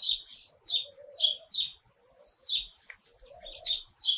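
A bird chirping over and over, short high chirps two or three times a second, some with a fainter lower note beneath them.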